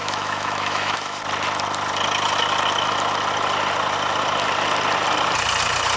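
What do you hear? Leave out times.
Tractor engine running steadily with a snowplough blade pushing snow.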